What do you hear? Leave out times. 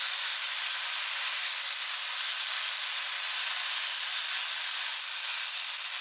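Spinach and mushrooms sizzling steadily as they stir-fry in a nonstick frying pan, their moisture cooking off. Wooden chopsticks click and scrape against the pan now and then as the greens are turned. The sizzle jumps abruptly louder or softer several times.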